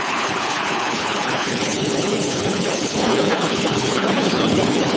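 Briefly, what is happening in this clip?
Automatic double-sided, two-head plywood calibrating sander running in a steady, loud industrial din, with its conveyor feeding panels through.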